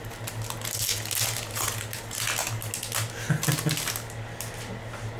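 A foil trading-card pack wrapper crinkling and tearing as it is ripped open by hand, in a run of sharp crackles lasting a few seconds. After that comes softer handling of the cards.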